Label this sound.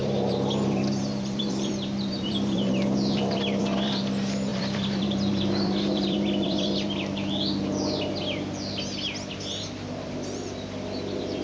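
chimes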